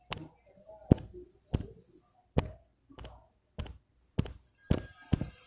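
About nine or ten sharp, separate taps at uneven intervals, roughly one every half second to second: a fingertip tapping a phone's touchscreen.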